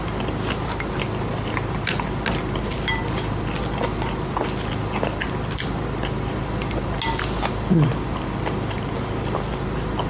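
A person eating fried food with a plastic fork: quiet chewing and biting, with a few short sharp clicks of the fork against the plate, over a steady low room hum.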